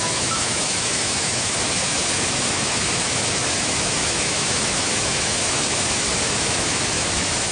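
Waterfall pouring down a rock cliff onto boulders: a loud, steady rush of falling and splashing water.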